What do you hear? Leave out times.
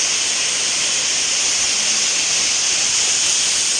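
Waterfall running over rock.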